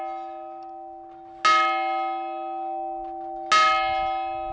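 Large bronze bell on a wheel-and-yoke stand rung by hand: already ringing at the start, its clapper strikes again twice, about two seconds apart, and each stroke leaves a long ring of several steady tones.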